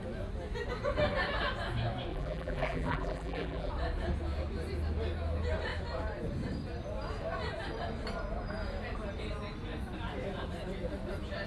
Ljubljana main station - cafe ambience
coffee break a Ljubljana main station
(Sony PCM D50, OKMII)
Ljubljana, Slovenia